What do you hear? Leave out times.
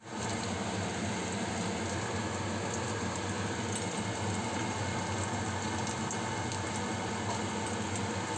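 Greens and pumpkin in mustard-poppy paste sizzling steadily in a steel wok on a gas burner.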